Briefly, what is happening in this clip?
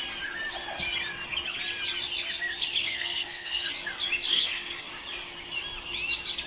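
Many birds chirping and calling at once, a dense chorus of short chirps and quick sweeping notes, over a steady low hum.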